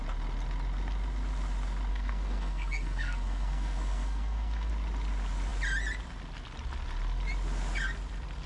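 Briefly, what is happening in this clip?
Heavy diesel earthmoving machinery, a bulldozer and dump trucks, running steadily under load.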